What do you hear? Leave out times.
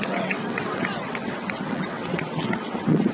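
Distant voices of players and spectators calling and shouting across a soccer field during play, in short rising-and-falling calls.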